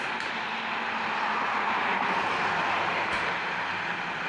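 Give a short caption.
Utility truck engines running steadily.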